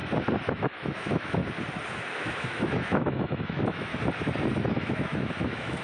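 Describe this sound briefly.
Loud, uneven rumbling and buffeting on a handheld phone's microphone, in irregular low thumps, with no clear voices.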